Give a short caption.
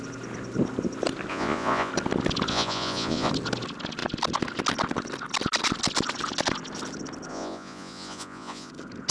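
Knocking and clattering on a plywood shed floor as 2x4 framing lumber is handled and worked.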